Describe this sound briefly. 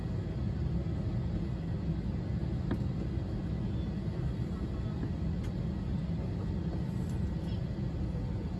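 Steady low rumble inside a parked Airbus A320 cabin, its air-conditioning running.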